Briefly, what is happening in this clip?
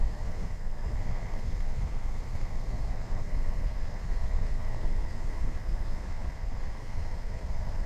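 Steady drone of a Beechcraft G58 Baron's twin six-cylinder piston engines and propellers heard inside the cockpit, at reduced power on the approach. A faint steady high tone runs beneath it.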